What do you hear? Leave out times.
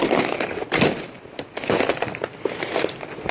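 Footsteps crunching and crackling through dry twigs, fallen branches and needle litter on a forest floor.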